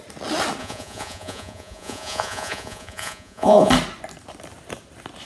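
Rustling and crinkling of a nylon Kipling cosmetic case being handled and opened. A sharp click, the loudest sound, comes about three and a half seconds in.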